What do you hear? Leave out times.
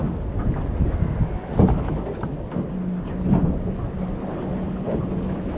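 Wind buffeting the microphone and small waves slapping against a small boat's hull.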